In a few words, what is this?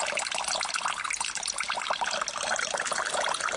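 water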